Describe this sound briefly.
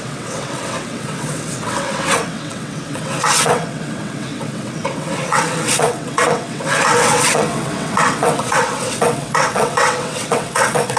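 Putty knife scraping and tapping on a plywood cabinet door while glue is spread over the panel: a run of short clicks and scrapes.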